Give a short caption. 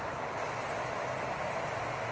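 Passenger train running past on the track, its wheels rumbling and clattering on the rails.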